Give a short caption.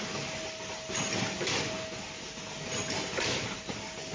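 Automatic vertical cartoning machine running: continuous mechanical clacking and knocking from its moving parts.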